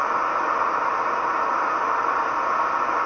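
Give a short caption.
Camp Chef Mountain Series Stryker canister stove's gas burner running at full flame as it heats water in its pot: a loud, steady, even hiss that does not change.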